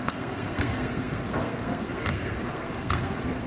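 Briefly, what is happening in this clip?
Basketball bouncing on a hardwood gym floor during a free-throw routine: several sharp knocks, irregularly spaced, over a low murmur of crowd voices.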